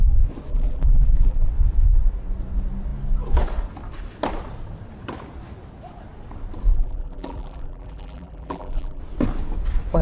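Sharp knocks of a tennis ball on a clay court: three about a second apart in the middle, then two more near the end, over a low murmur of spectators.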